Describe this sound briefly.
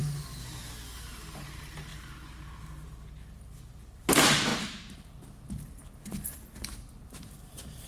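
A power saw cutting laminate-faced particle board in several runs.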